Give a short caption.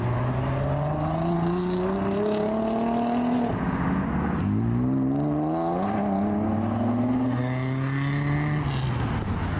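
Modified Japanese cars accelerating away one after another, each engine's note climbing as it revs up and dropping back at gear changes.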